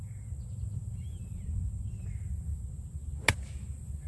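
Pitching wedge striking a golf ball off fairway turf: one sharp click, late on, over a steady low rumble.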